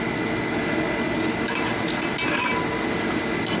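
A few light clicks and ticks of thin wire leads and a small resistor being handled and twisted together by hand, mostly in the middle, over a steady room hum with a faint high whine.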